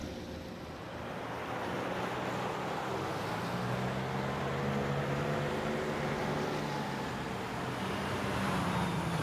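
A BMW sedan driving fast, with its engine and tyre noise. The engine note climbs slightly, then falls away near the end.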